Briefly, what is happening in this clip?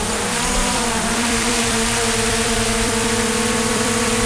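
DJI Mavic quadcopter's propellers and motors whining steadily in flight, over a low rumble.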